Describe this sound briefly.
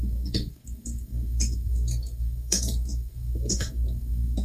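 Computer keyboard being typed on: irregular clusters of key clicks, over a steady low hum.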